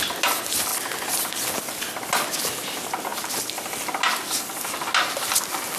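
Sharp metallic clicks and clinks from a strut spring compressor as the rear strut's coil spring is being compressed, four louder clicks a second or two apart with smaller ticks between.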